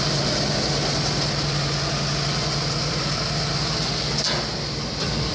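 Grape harvester's engine running steadily with a low, even hum while its hopper tips harvested grapes into a trailer. There is a short click about four seconds in.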